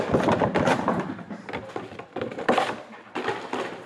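Plastic packaging crinkling and crackling as it is handled, in irregular bursts.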